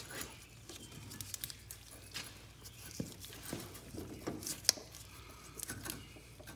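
Rusty exhaust pipe joint on an Arctic Cat 300 ATV being twisted and worked apart by hand: irregular metal scrapes, creaks and clicks, with one sharp click about four and a half seconds in and a cluster of rattles near the end.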